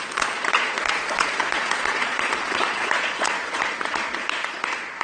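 Audience applauding in a hall, with one person's loud, sharp claps close to the microphone standing out at about three a second. The applause fades away near the end.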